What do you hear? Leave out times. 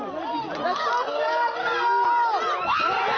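Crowd of spectators at a soccer match shouting as an attack builds.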